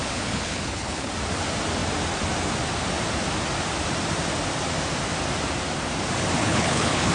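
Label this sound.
stream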